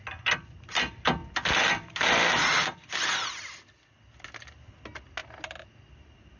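Impact wrench run in a few short bursts and then a longer stretch, spinning off the nut used to pull the new wheel stud into the hub, followed by light metallic clinks of the loose nut and parts.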